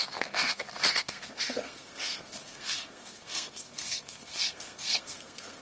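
Threaded aluminium tail section of a flashlight being screwed onto its body by hand: a run of short, irregular scraping strokes as the oiled threads turn, about one or two a second, with hands rubbing on the knurled grip.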